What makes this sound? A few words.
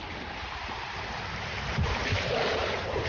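waves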